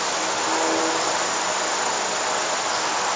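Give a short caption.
Steady outdoor ambience of tree leaves rustling in a light breeze, with a continuous high-pitched insect trill.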